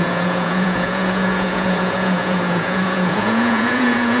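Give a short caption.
Loud countertop blender running, mixing milk, chocolate powder, sugar and butter. The motor starts at once.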